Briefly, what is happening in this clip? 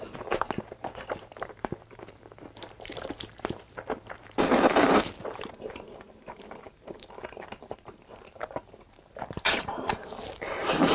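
Close-miked eating sounds: wet chewing and crunching of sauced fried chicken, with constant sticky mouth clicks. Several louder noisy stretches break through.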